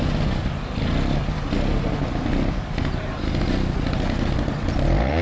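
Trials motorcycle engine chugging unevenly at low revs. About four and a half seconds in it is revved sharply up and held high, under load, as the bike climbs a rock step.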